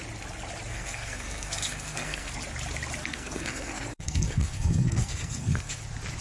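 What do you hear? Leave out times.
Shallow forest stream trickling over stones.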